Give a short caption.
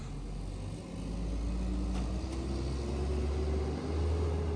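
Mack MR garbage truck's diesel engine pulling away.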